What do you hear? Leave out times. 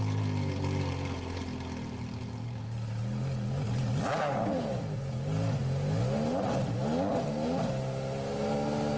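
Straight-piped Porsche Carrera GT's V10 idling after starting.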